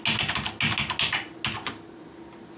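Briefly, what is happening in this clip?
Typing on a computer keyboard.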